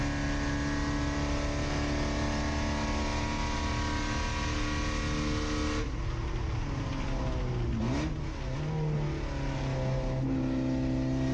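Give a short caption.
Race car engine running hard, heard on board at racing speed.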